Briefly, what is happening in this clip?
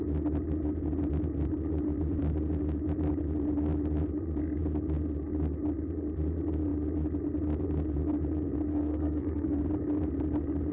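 Loud, steady wind and road rumble on a bicycle-mounted rear camera's microphone as the bicycle rides along, with a constant hum running through it.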